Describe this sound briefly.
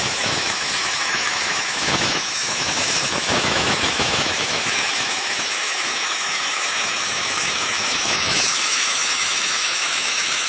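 CNC cutting torch cutting through steel plate: a loud, steady hiss with a faint high whine on top, starting abruptly as the cut begins.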